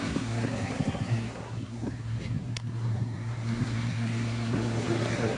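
Wind buffeting the microphone on an open beach, a steady low rumble, with one sharp click about two and a half seconds in.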